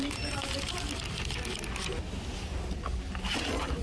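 Paper pages of a spiral notebook being flipped, a run of quick papery flicks in the first two seconds, then a louder rustle of paper near the end, over a steady low store hum.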